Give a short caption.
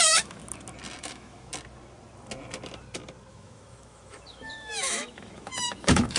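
Camper van fridge and cupboard doors and latches being opened and shut: a run of sharp clicks and knocks.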